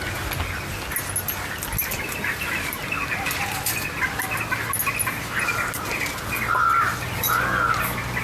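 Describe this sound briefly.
Birds chirping and chickens clucking.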